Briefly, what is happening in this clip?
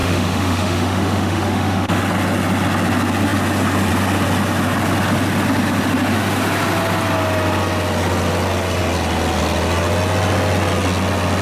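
Small crawler tractor's engine running steadily as it drives a rear rotary tiller through flooded paddy mud, with a constant low hum and a wavering higher whine.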